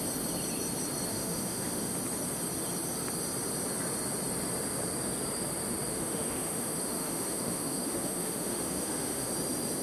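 Steady chorus of insects droning with a constant high hiss-like whine, over a faint low rumble from a distant diesel locomotive approaching along the line.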